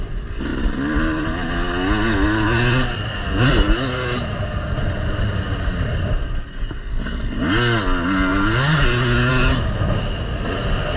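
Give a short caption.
Yamaha motocross bike's engine, heard on board, revving up and falling back again and again as the rider works the throttle around a dirt track.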